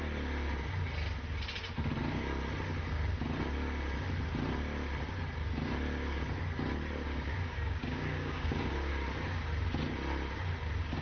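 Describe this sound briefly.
Turbocharged Loncin single-cylinder four-stroke pit bike engine running steadily, with its turbo whistle drowned out by the silenced exhaust. The engine is drawing in false air through a leak, which the owner suspects.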